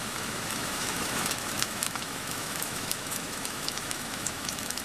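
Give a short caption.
Small pancakes of vegetable batter frying in oil in a nonstick pan.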